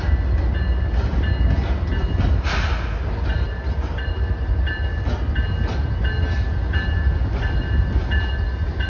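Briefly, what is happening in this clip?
Three GE diesel-electric locomotives, two AC4400CWs and an ET44AC, running light past at close range: a heavy steady engine rumble with wheels clicking over the rail joints.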